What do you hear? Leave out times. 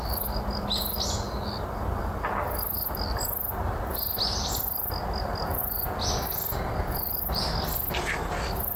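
Insects chirping.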